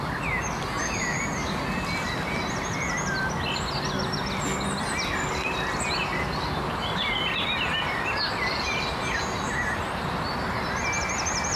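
Small songbirds calling and singing, with quick runs of repeated high notes coming several times, over a steady background hiss.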